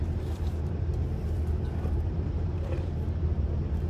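A steady low background hum with no change in level, the kind a running motor or distant engine makes.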